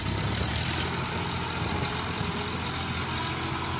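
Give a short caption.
Tractor engine sound running steadily, shifting in pitch a few times.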